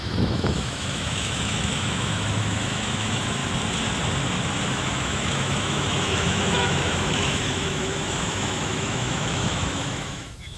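Steady hiss of rain with traffic on waterlogged roads, dipping out briefly near the end.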